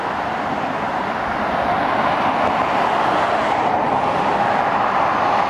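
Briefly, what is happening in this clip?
Continuous motorway traffic: lorries and cars passing with tyre noise and diesel engine sound that swell and fade as each vehicle goes by.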